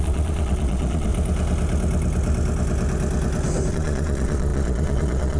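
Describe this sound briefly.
Canal narrowboat's engine chugging steadily at low revs as the boat passes.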